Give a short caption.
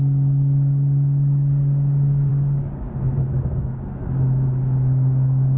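BMW M340i's turbocharged 3.0-litre inline-six running through a straight-piped catback with the muffler and exhaust valve removed, heard loud inside the cabin while driving.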